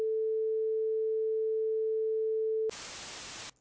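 Television test-card tone: a single steady beep held for nearly three seconds, then cut off by a short burst of TV static hiss that stops about three-quarters of a second later.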